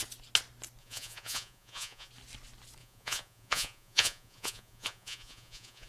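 A deck of tarot cards being shuffled by hand: a quick, irregular run of soft card clicks and slaps as the cards fall against each other.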